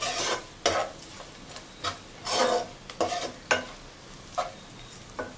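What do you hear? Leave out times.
A spatula stirring and scraping onions, green chillies and curry leaves frying in a non-stick pot, in irregular strokes over a faint sizzle.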